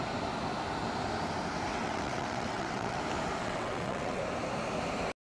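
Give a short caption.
Steady rush of hurricane-force wind and rain through trees, without letup.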